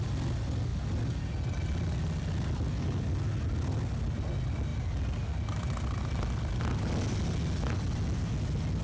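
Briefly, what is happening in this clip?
A procession of large touring motorcycles and trikes riding past, their engines making a loud, steady low rumble.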